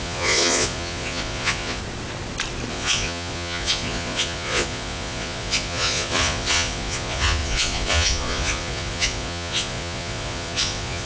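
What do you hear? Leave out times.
Eating sounds: metal chopsticks and spoon clicking sharply and irregularly against the stew pot and bowls, with chewing and a couple of longer slurps of stew.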